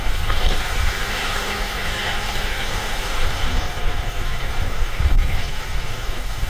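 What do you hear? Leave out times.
Motor scooter being ridden, its engine note slowly rising and falling with speed under a heavy wind rumble on the microphone.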